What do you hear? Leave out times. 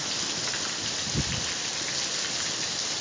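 Heavy downpour: a steady, dense hiss of rain falling.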